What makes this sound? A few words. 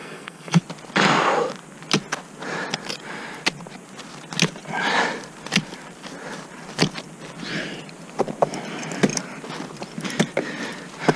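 ice axe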